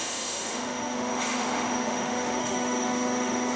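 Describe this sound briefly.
Screw oil press running steadily while pressing nigella (black seed) seed, a constant mechanical hum with a fixed pitch. A few short scrapes of a metal shovel through the pressed seed cake stand out above it.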